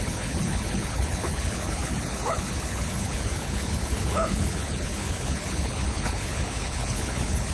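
A steady, even hiss, with two faint short chirps about two and a half and four and a half seconds in.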